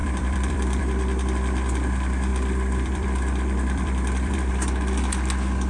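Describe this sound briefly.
Steady low electrical hum from a DBT DC rapid charger while it initialises a charge session.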